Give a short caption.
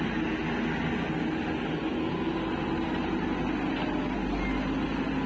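JCB 3DX backhoe loader's diesel engine running steadily, an even mechanical hum.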